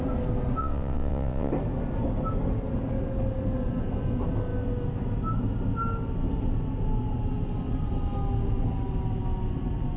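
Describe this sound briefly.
JR West 223 series 2000-subseries electric train running on the rails with a steady wheel-and-track rumble.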